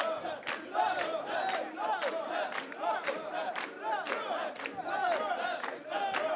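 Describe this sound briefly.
A large crowd of mikoshi bearers shouting a rhythmic carrying chant in unison as they bear the portable shrine, many voices overlapping.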